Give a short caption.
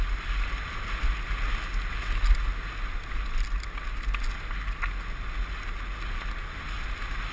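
Mountain bike riding fast down a dirt forest singletrack: a steady deep wind rumble on the camera microphone over the hiss of tyres on dirt and gravel, with an occasional sharp click or rattle from the bike.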